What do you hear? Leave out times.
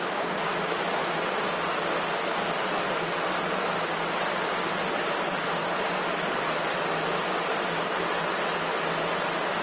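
Water rushing through a sewer channel: a steady, unbroken rush of flowing water.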